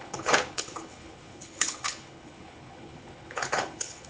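Light clicks and crinkles from hands working small clear plastic storage containers and a sheet of sticker labels, as labels are peeled off and pressed onto the container lids. About five short events, with a small cluster near the end.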